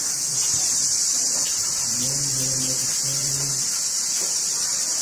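Steady high-pitched insect chorus. A low droning tone sounds twice in a row near the middle.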